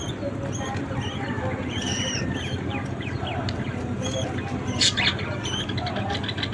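Budgerigars chattering softly in quick, high squeaks and clicks, with a louder chirp about five seconds in, over a steady low hum.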